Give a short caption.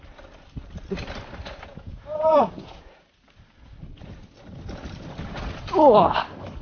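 Mountain bikes rolling fast over a dirt trail, with uneven tyre noise and the rattle and knock of the bikes over rough ground.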